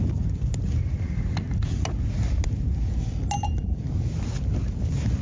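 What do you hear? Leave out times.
Wood fire crackling with sharp pops.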